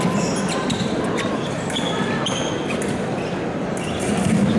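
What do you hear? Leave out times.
Arena sound during a foil fencing bout: fencers' shoes thudding and squeaking on the piste, with voices and shouts echoing through a large hall.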